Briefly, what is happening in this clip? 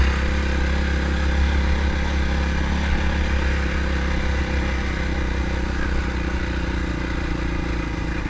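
ATV engine running close to the mic as the quad rides along a rough snowy track, its drone rising and falling with the throttle.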